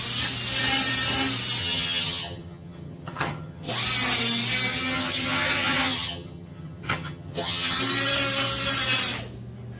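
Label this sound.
air grinder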